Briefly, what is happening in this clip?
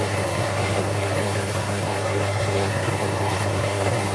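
Small belt-driven milling machine running steadily under its electric motor, a low hum with several steady higher tones.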